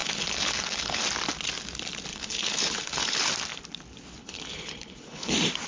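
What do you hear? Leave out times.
Crunching and rustling of soil, dry leaves and grass as a digging knife works a small hole and the find is handled in gloved hands.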